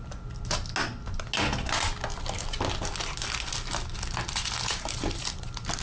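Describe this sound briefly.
Plastic wrap crinkling and tearing as a sealed hockey card box is unwrapped and opened.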